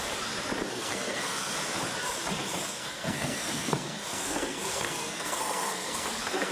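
Radio-controlled monster trucks racing on a concrete floor: a steady hiss of their motors and tyres.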